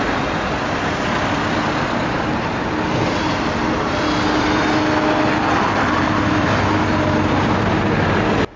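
Road traffic passing close by on a town street: cars and vans going by with engine hum and tyre noise, growing louder in the second half. It cuts off suddenly near the end to a much quieter outdoor background.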